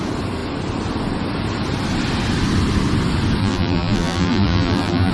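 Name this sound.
ocean waves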